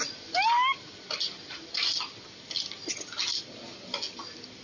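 A baby macaque gives one short squeal that rises in pitch, about half a second in, followed by scattered soft clicks and rustles.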